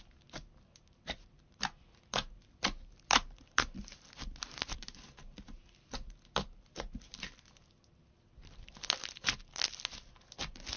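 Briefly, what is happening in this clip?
Hands kneading, pressing and stretching sticky glitter slime, giving an irregular string of sharp crackles and pops.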